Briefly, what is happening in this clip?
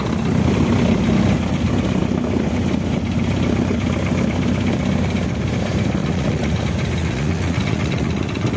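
Ultralight aircraft engine and propeller running loud and steady at high power, heard on board with wind noise during the takeoff run.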